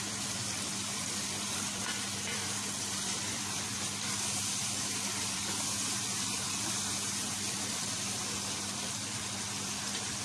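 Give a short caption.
Chicken pieces sizzling in hot oil with chopped onion and garlic, browning in a pot. A wooden spatula stirs them and knocks against the pot now and then.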